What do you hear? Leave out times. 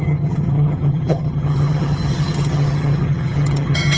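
Car cabin noise while driving: a steady low engine and road hum heard from inside the car.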